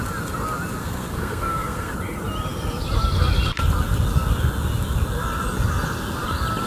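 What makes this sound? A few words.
waterfowl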